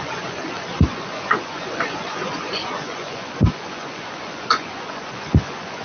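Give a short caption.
Scattered soft taps and clicks from a laptop's keys and trackpad being worked, with about four duller knocks among several lighter ticks.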